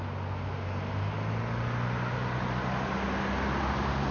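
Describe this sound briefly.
Road traffic on a wet road, with the engine drone of an approaching Novabus LFS city bus slowly growing louder under the hiss of tyres.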